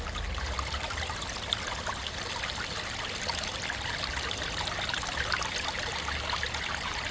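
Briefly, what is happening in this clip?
Small woodland creek running over rocks: a steady rush and trickle of shallow water that grows gradually louder.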